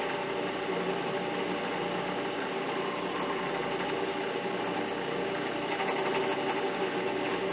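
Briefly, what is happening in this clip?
Drill press motor running steadily while a number 33 drill bit is slowly fed through an oil pan drain plug, boring a small angled vent hole.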